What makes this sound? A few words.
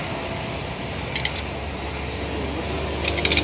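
wrench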